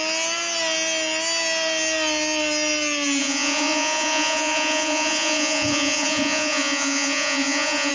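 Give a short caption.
Dremel rotary tool's cut-off wheel grinding into a steel disc padlock, throwing sparks: a steady, high motor whine that wavers up and down as the wheel bites into the metal.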